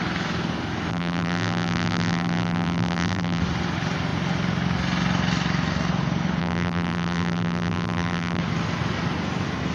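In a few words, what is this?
engine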